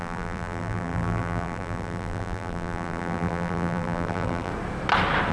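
A single sharp crack of a wooden bat meeting a pitched baseball near the end, solid contact that sends a line drive foul down the left-field line. Before it there is only the steady hiss and low hum of an old film soundtrack.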